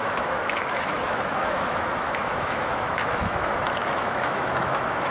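Inline hockey in play: a steady rolling rush of skate wheels on the rink floor, with scattered light clicks of sticks and puck.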